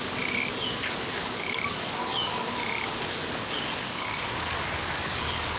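Frogs calling in a rice paddy: short calls about once a second, alternating a brief lower note with a higher hooked chirp, over a steady hiss of field ambience. One sharp tick just before one and a half seconds in is the loudest sound.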